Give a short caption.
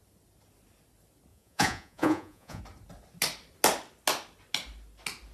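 Tennis balls being thrown and bouncing, a series of sharp knocks as they hit the plastic scoop catchers and things around them.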